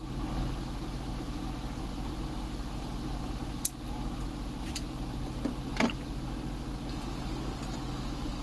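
Steady low hum in the background, broken by a few short sharp clicks, with a slightly longer knock about five and a half seconds in.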